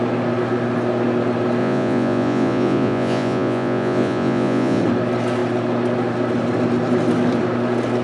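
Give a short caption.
Precision Matthews 1236-T lathe running in reverse with a steady hum. A Stanley hacksaw blade is held against the spinning 304 stainless steel bar and cuts through the core left by the parting tool.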